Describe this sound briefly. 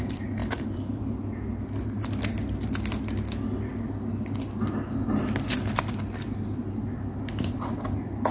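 Clear plastic sleeve crinkling and rustling as a guarantee card is handled and pulled from it.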